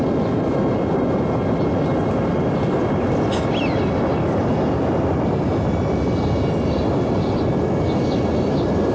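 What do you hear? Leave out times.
Small electric radio-controlled airplane in flight: its motor and propeller run steadily under heavy wind rush, as heard from a camera mounted on the airframe, with a faint whine that drifts slightly in pitch.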